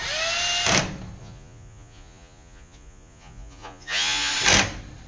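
Cordless Milwaukee driver twice spinning a screw in, each run about a second long, the motor whine rising and then holding before a brief louder burst at the end. The screws are fastening a range's lower skirt back in place.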